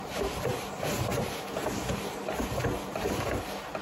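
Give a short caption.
Soft dough being kneaded and shaped into a ball by hand on a floured wooden board: faint, irregular soft knocks and rubbing.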